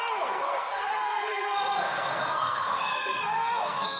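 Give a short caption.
Basketball game sounds in a gym hall: indistinct voices and shouts of players and onlookers, a basketball bouncing on the hardwood floor, and a few brief high-pitched squeaks.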